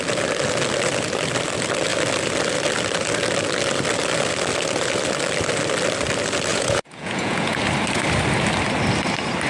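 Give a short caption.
Steady rain falling: a dense, even hiss with scattered drop ticks.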